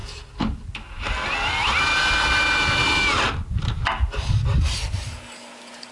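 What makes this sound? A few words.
cordless drill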